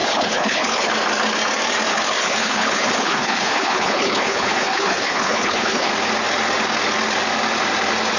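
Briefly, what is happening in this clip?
Vintage Zetor tractor's diesel engine running at idle just after a cold start, smoking heavily.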